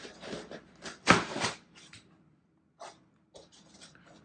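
Foam packing insert being lifted out of a cardboard box: foam scraping and rubbing against the cardboard, loudest about a second in, then a few light knocks.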